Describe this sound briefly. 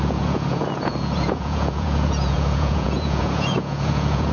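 Fishing boat's engine running steadily under way, a constant low drone over the rush of the wake and wind, with a few short, faint cries of seagulls flocking at the stern.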